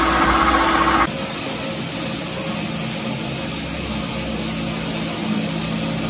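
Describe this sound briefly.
Tacchi FTC 120 heavy-duty roll lathe's drive running with a steady whine of several tones over a low hum.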